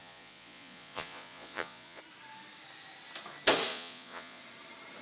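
Several light clicks, then one loud clunk about three and a half seconds in with a short ring after it, as the hood of a 2013 Dodge Durango is unlatched and raised.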